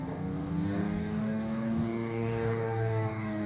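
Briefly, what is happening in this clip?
Engine and propeller of a giant 168-inch Aero Works Carbon Cub RC airplane in flight, its pitch sweeping up and down several times as it manoeuvres overhead.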